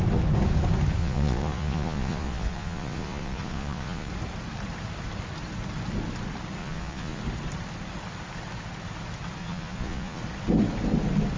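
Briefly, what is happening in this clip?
Recorded rain and thunderstorm ambience.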